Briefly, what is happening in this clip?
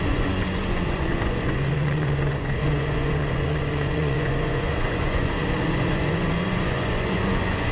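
Race car engine at racing speed on an oval.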